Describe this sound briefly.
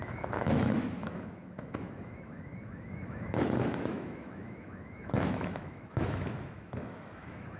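Aerial fireworks shells bursting in a display.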